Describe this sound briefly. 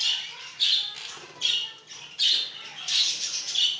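A flock of caged budgerigars chattering and squawking, a dense stream of short, high, repeated calls, with a few sharp clicks among them.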